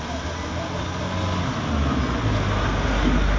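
A motor vehicle's engine rumbling, its low drone shifting in pitch about two and a half seconds in and growing louder near the end.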